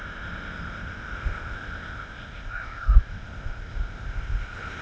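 Wind buffeting the microphone over the steady wash of surf breaking on the beach, with a faint voice about two and a half seconds in.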